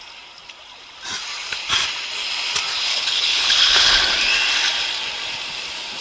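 Ocean surf washing in shallow water right at the microphone: a foaming, hissing rush of water that builds over a couple of seconds, peaks about halfway through, then slowly fades, with two short knocks as it begins.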